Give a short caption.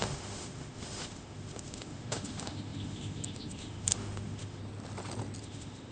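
Dry twigs being snapped and handled by hand, probably as kindling for a small wood stove: scattered faint crackles and rustles with a few sharp snaps at irregular intervals.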